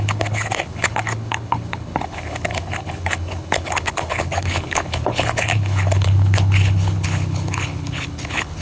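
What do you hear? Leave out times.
Essie nail polish bottle handled close up: the brush cap pumped in and out of the neck and the cap tapped and clicked, giving a string of small clicks and taps that grows busier late on, with one sharp click.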